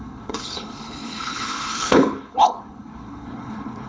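A rubber balloon filled with shaving cream bursts with one sharp pop about two seconds in as scissors cut into it. A hiss builds for about a second before the pop, and a short, fainter sound follows half a second after it.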